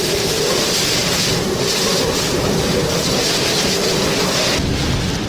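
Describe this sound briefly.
Hurricane wind and driving rain: a dense, loud rushing noise with a wavering howl.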